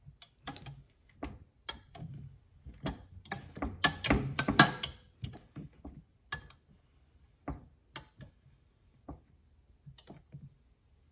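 Valve spring tester being worked by hand on a valve spring: scattered metallic clicks and clinks, busiest around three and a half to four and a half seconds in, then a few sparse ticks. The spring is being compressed to its installed height to read the seated pressure.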